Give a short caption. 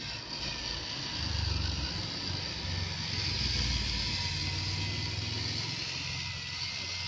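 Electric motor and gearbox of a homemade 1:10 scale RC crawler whining as the truck drives over mud and debris, with gear chatter.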